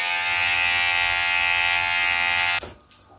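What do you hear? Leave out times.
Cordless electric hair clippers running with a steady buzz as they cut short hair at the nape.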